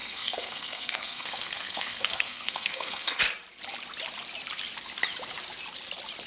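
Small fountain jet trickling steadily into its basin, with a single sharp knock about three and a half seconds in.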